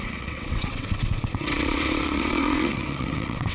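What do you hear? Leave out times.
Off-road dirt bike engine revving up and down as it is ridden hard over rough trail, heard from on board, with frequent clattering knocks as the bike hits bumps and rocks.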